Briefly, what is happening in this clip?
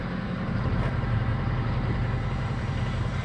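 Ford 6.0-litre Power Stroke V8 turbo diesel idling steadily.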